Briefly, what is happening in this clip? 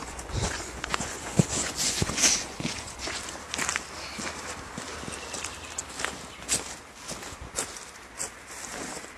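Footsteps of a person walking along a dirt forest path: a long run of soft steps.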